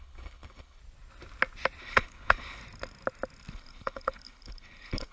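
Hollow knocks and clatters on a metal canoe: about a dozen irregular strikes, each with a short ring, bunched between about one and a half and four seconds in. The loudest come about two seconds in.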